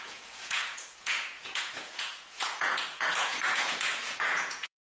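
Table tennis rally: the ball clicking off the bats and bouncing on the table, about two hits a second, each click ringing on briefly in the room. The sound cuts off suddenly near the end.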